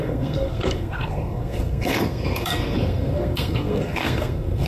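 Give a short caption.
Close-up eating sounds from a bowl of seafood gumbo: a spoon clinking and scraping against the bowl, with mouth smacks and chewing in a string of short separate clicks.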